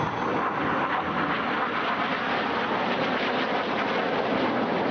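Steady jet noise from a formation of BAE Hawk T1 jets flying an aerobatic display, their turbofan engines heard as one continuous, even rush of sound.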